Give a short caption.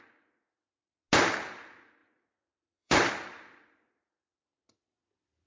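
Taurus PT-22 .22LR pistol firing nine shots of GECO Semi-Auto 40-grain ammunition, each a sharp crack with a long echoing tail.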